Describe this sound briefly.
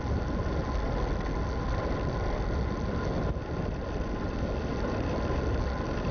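Steady rush of wind buffeting the camera microphone, with tyre and road noise, on a road bike descending fast; a faint steady whine runs underneath.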